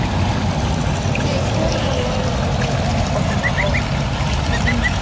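Goslings and ducklings peeping: short, high, rising peeps in quick runs of two or three, several times over.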